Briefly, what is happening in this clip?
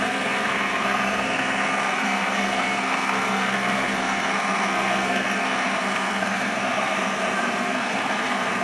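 Electric stand mixer running steadily on low speed, its beater churning flour into creamed shortening and sugar for cookie dough.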